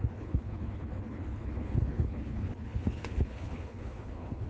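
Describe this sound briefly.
Cabin noise of a Hino RK-chassis executive coach cruising on a highway: steady engine drone and road noise.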